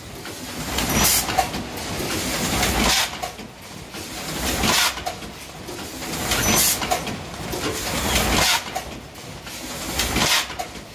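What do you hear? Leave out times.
Automatic rotary pouch packing machine running in its cycle.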